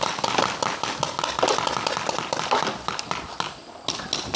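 Several paintball markers firing rapid cracking shots at once as the game opens, a dense overlapping volley for about three seconds that then thins to scattered single shots.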